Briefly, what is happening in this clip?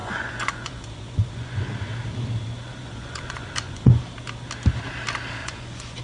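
Hot glue gun dispensing glue onto cardstock: faint clicks of the trigger and nozzle.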